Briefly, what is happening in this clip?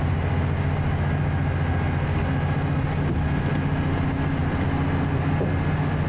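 Scania L94UB bus's rear-mounted diesel engine working hard at motorway speed, heard from inside the saloon as a steady low drone with road and tyre noise: the "motorway thrash" of a service bus held near full power on the motorway.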